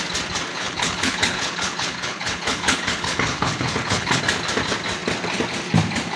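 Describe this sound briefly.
Footsteps on a welded steel staircase: a quick, uneven clatter of light knocks from feet on the steel treads.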